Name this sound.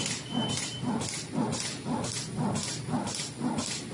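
bag making machine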